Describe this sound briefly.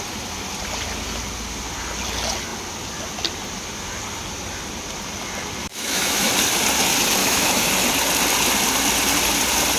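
Shallow stream water rushing and splashing against a rocky bank, with faint voices.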